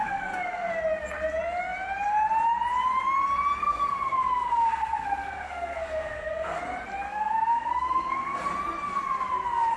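Emergency vehicle siren in a slow wail, its pitch rising and falling steadily, each full rise and fall lasting about five seconds.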